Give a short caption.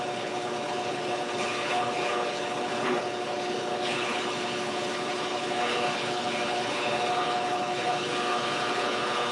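CNC milling machine's spindle and end mill cutting solid aluminium: a steady whine made of several held tones.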